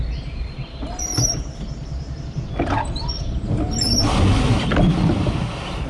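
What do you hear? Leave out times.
Wiegand alpine coaster sled running along its steel tube track, heard from the rider's seat: a steady low rumble from the wheels with creaks and several short clicks and knocks.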